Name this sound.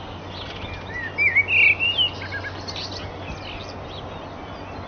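songbird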